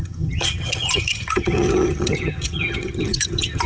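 A ladle knocking and scraping against a plastic bucket and dipping into water, a scatter of light clicks and small splashes.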